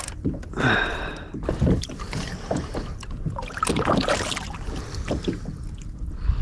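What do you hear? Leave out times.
Irregular knocks, clicks and rubbing of gear being handled on a plastic fishing kayak, with a faint steady hum underneath.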